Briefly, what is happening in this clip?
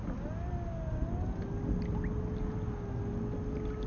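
Wind buffeting the microphone and water rushing and lapping against the hull of a small RC sailboat under way.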